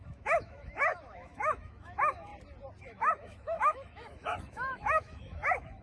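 A dog barking repeatedly, short barks about twice a second, around ten in all.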